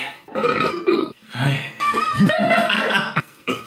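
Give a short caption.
A person belching loudly, a run of several burps one after another, right after gulping beer.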